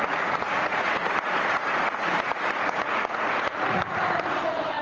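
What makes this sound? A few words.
applause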